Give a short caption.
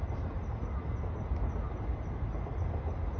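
Steady low outdoor background rumble.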